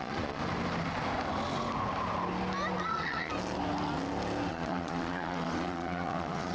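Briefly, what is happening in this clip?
A field of Ford Crown Victoria V8 stock cars racing on a dirt oval, their engines blending into one loud, steady noise as the pack circles.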